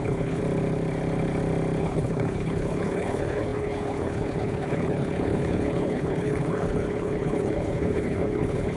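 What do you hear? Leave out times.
The Aerolite 103 ultralight's two-stroke engine and pusher propeller, running steadily at low power just after starting.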